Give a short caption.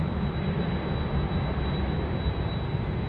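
Airbus A330-200 jet airliner climbing out after takeoff, its engines giving a steady low rumble that slowly fades as it moves away.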